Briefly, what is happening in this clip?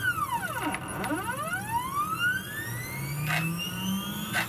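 Stepper motors of a gantry axis whining as they drive the carriage under an FPGA controller.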